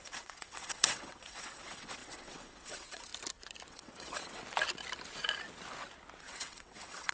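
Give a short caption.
Hand-handling of fire materials: split kindling sticks knocking and clicking as they are set down, with crinkling and rustling of dry tinder worked in the hands.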